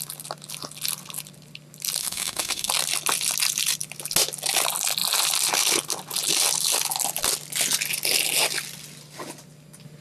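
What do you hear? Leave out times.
Plastic shrink-wrap being torn and peeled off a Blu-ray case, crinkling and crackling in irregular bursts.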